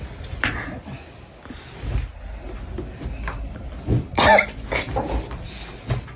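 Duvet and bedding rustling as a bed is made, with a few soft thumps and a sharp click just under a second in. About four and a half seconds in, a person gives a short cough, the loudest sound.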